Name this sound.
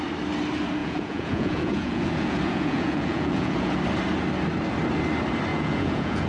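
freight train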